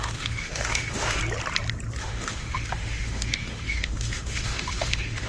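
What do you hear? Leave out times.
Shoreline ambience: a steady low wind rumble on the microphone with water lapping at the seawall, scattered small clicks and a few faint bird calls.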